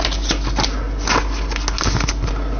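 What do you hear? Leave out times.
Trading cards being handled and sorted: soft, scattered flicks and taps of card stock over a low steady hum.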